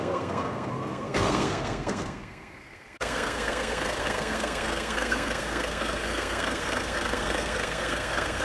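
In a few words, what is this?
truck engine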